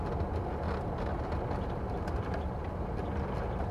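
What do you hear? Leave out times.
Jabiru J430's air-cooled six-cylinder engine and propeller droning loudly inside the light aircraft's cockpit, mixed with rushing air.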